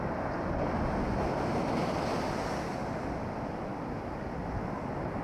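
Storm surf on the Black Sea breaking and washing over a concrete sea wall, a continuous rush of foaming water that swells louder about one and a half seconds in and then eases, with wind buffeting the microphone.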